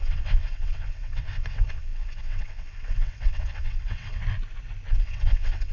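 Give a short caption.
Mountain bike descending a dirt singletrack, heard from a helmet camera: the bike and tyres rattle and clatter over the bumpy trail under a constant rumble of wind on the microphone.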